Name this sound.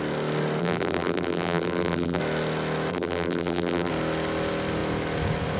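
outboard motor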